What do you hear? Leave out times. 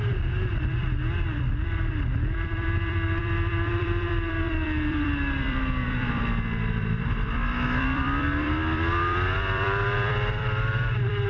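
Onboard sound of a racing superbike's engine at full race pace.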